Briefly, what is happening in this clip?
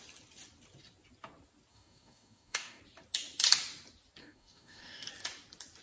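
Boiled blue crab being cracked and pulled apart by gloved hands: scattered small cracks and snaps of shell.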